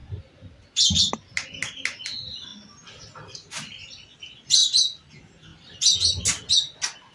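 Hand-reared lovebird chicks giving repeated short, high chirping calls, in several clusters. This is food-begging as they are about to be syringe-fed.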